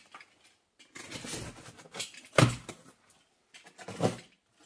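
Cardboard parcel being handled and opened: scraping and rustling noises in a few separate bursts, with a sharp knock about halfway through.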